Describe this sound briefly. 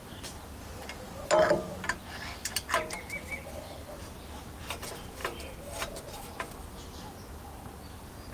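Scattered metallic clicks and taps of a screwdriver and small parts while the stop switch is fitted and screwed onto a small engine's fan shroud.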